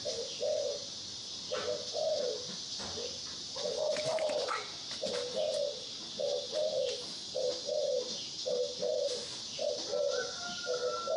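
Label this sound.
dove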